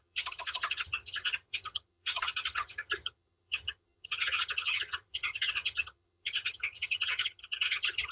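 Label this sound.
keyboard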